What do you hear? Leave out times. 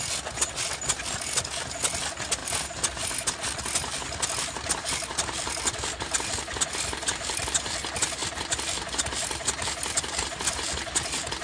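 Vintage International Harvester (IHC) stationary oil engine with a large flywheel running steadily, a fast, even beat of firing strokes.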